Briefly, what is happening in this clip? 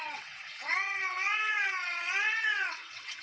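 Cats yowling at each other in a standoff, the drawn-out threat yowls of a cat fight about to start. There are two long yowls.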